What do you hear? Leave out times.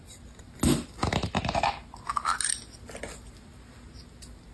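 Metal twist cap being unscrewed from a glass bottle of sparkling apple juice.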